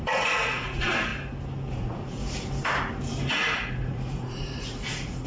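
Metal cooking pot knocking and clanking in an open oven, four sharp knocks with a short ring, over a low steady hum.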